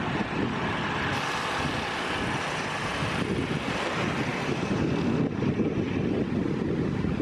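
A vehicle running steadily on the move, with wind buffeting the microphone.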